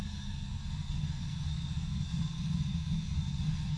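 LS3 V8 engine of a built Camaro Z28 running steadily at low revs, without revving up.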